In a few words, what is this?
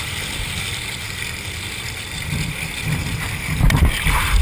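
hose water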